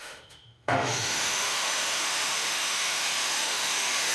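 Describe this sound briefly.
Handheld angle grinder cutting into a metal table frame with a harsh grinding over a steady high whine.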